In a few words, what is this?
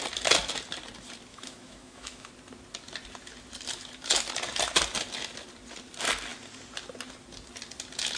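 card pack wrapper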